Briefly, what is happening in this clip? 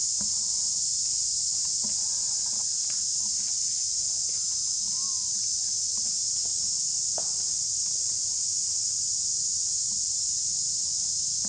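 Loud, steady chorus of insects in a dry forest.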